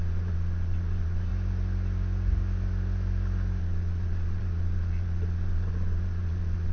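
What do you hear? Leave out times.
Steady low electrical hum with a light hiss, along with a few faint, soft sounds of someone chewing a bite of Pop-Tart.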